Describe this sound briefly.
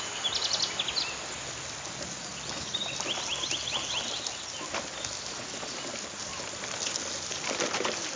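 Outdoor ambience: birds chirping in short quick runs over a steady high-pitched whine, with scattered clicks and knocks.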